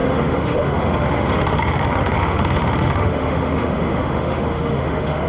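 An engine running steadily with an even low pulsing, dropping in level about three seconds in.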